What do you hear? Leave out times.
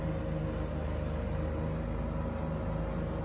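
Farm tractor engine running steadily under load, powering a tractor-pulled forage harvester that chops standing grass and blows it into a trailing wagon: a continuous low engine drone with a constant whirring rush from the chopper.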